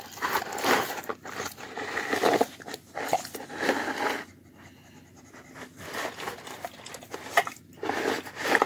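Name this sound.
dog eating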